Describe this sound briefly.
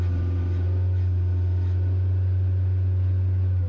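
Kioti RX7320 tractor's four-cylinder diesel engine heard from inside the cab, working hard as the front loader pushes a heavy slash pile of logs and brush. Its pitch sags and recovers several times as the load comes on and eases.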